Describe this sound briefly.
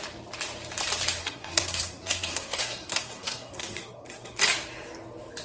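Plastic candy wrapper crinkling close to the microphone in quick, irregular crackling clicks.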